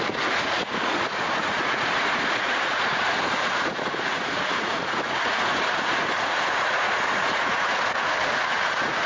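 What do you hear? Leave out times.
Steady rushing road and wind noise of a car driving at speed.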